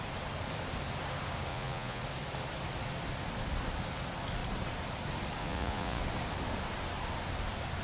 Chaumont-Gistoux, Belgique - Criquets
Criquets sing in the shoulder, impossible to see, but what a concert... It's the summer signal in our countrysides. At the end of the recording, especially one is very nervous !
Chaumont-Gistoux, Belgium